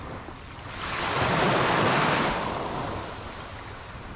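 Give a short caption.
Small surf breaking and washing up a sandy beach.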